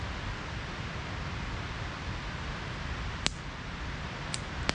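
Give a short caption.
Small campfire of pine twigs and needles crackling: three sharp pops over a steady low hiss.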